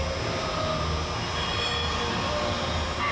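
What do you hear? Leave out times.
A steady low rumble.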